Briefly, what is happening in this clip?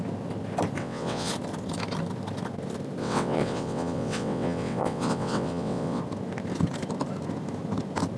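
Scattered sharp clicks and light taps of a small screwdriver working on the plastic ring and barrel of a projector lens assembly, irregular and about a dozen in all.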